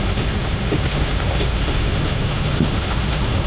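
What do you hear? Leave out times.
Rabbit eating pellets from a plastic bowl, heard as a few faint sharp clicks over a low steady background hum.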